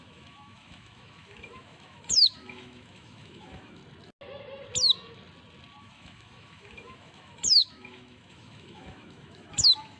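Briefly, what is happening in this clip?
Female white-eye (pleci) call.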